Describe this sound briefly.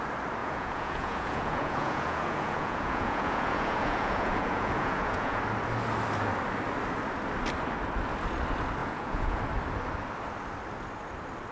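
City street traffic.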